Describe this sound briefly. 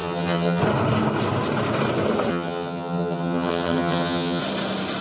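Hitachi hydraulic excavator's diesel engine running, rising to a louder, rougher note under load as the arm digs and swings, with river stones scraping and clattering in the bucket.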